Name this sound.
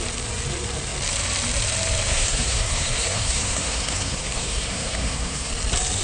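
frying food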